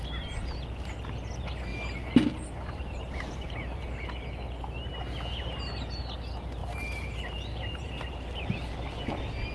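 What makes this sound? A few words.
pig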